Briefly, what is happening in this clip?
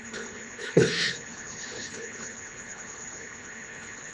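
Plastic blender jar being gripped and moved on the counter.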